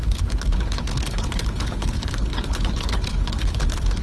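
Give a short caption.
Heavy rain hitting a moving car's windshield and roof, a dense patter of fine ticks over the low rumble of the car driving on a wet road.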